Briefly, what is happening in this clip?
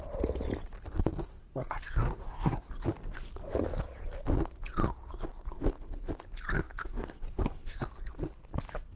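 Close-miked crunching and chewing of small pink food cubes eaten by the spoonful, a quick run of short crisp crunches that goes on throughout.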